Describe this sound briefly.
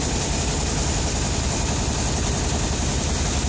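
Sawmill engine running steadily, a low, even drone with a fast throb underneath and a hiss on top, with no change in speed or load.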